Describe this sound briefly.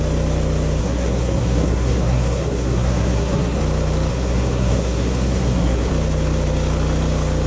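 Portable bandsaw sawmill's engine running steadily under load as the band blade cuts along a frozen ash log.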